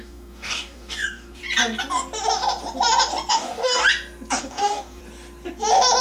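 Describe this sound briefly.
A baby laughing in repeated bursts.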